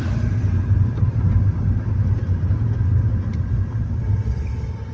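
Steady low rumble of the moving car's engine and tyres heard from inside the cabin, easing off a little near the end.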